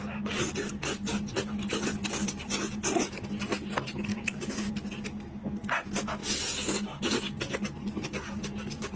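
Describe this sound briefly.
Chewing, sucking and slurping as meat is gnawed off pieces of sheep's head bone, with many short wet smacking clicks throughout.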